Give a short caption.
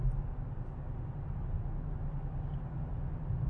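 Dodge Challenger widebody's V8 engine droning at highway cruise with steady tyre and road rumble, heard from inside the cabin.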